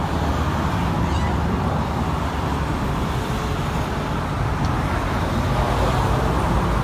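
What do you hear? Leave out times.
Steady road-traffic noise with an engine's low hum running under it.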